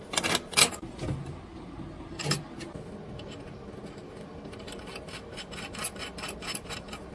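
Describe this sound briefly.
Light metal clicks and taps as a steel bolt, washer and nut are fitted by hand into a hinge plate on galvanized square tube.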